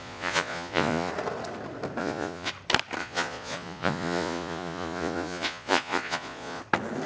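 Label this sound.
skateboard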